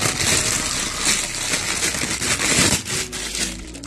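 Clear plastic bag crinkling and crackling as hands unwrap a small plastic figurine from it, loudest about two and a half seconds in, then dying down.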